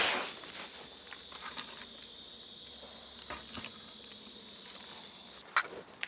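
Loud, steady, high-pitched drone of cicadas, cutting off suddenly near the end, with a few soft rustles underneath.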